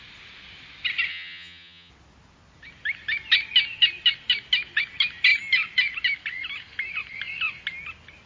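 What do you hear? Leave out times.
Small birds singing.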